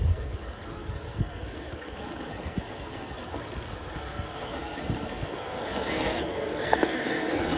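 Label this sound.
RC truck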